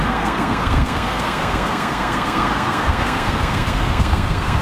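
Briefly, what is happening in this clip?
Wind buffeting the microphone: a steady rushing noise with irregular low gusts.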